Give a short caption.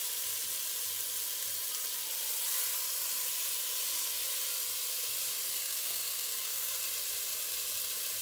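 Yogurt-marinated chicken pieces sizzling steadily in a hot pot as they fry, stirred with a spatula.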